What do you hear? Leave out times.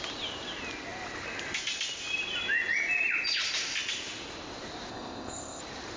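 Dawn chorus field recording from a forest in Sulawesi: birds singing.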